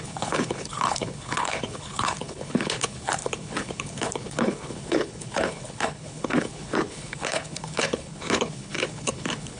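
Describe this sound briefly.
Close-miked biting and chewing of edible chalk, much of it creamy wet chalk paste eaten off a spoon.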